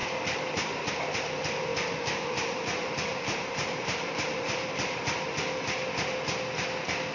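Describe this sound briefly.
High-speed single-knife paper sheeter running, its cutting knife chopping the unwinding paper web into sheets in a fast, even clatter over a steady machine tone.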